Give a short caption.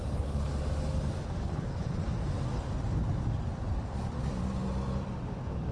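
Engines of classic cars running in a slow procession, a steady low drone with road and tyre noise and engine pitch rising and falling gently.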